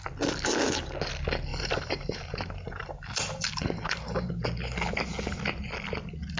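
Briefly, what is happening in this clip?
Close-miked chewing and wet mouth sounds of a man eating instant noodles.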